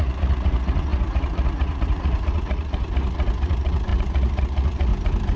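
Universal U445 DT tractor's four-cylinder diesel engine running steadily at low revs as the tractor reverses slowly.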